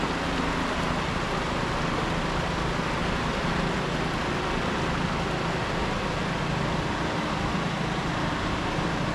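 Small garden waterfall: a steady, even rush of water falling over rocks.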